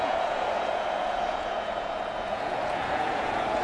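Large stadium crowd making steady, even noise from the stands during a football play.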